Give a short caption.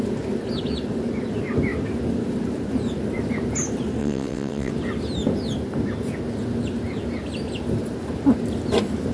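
Domestic hens clucking softly while they forage, with scattered short high calls over a steady low background noise.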